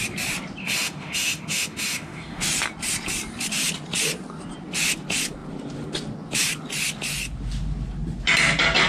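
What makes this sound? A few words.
spray can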